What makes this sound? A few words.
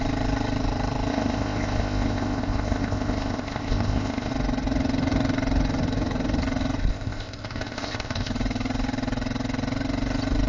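motorcycle engine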